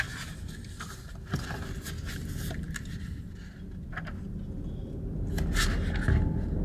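Paper pages of a paperback book rustling and flicking as it is leafed through and handled, with a few light taps. A low rumble swells in over the last few seconds and becomes the loudest sound.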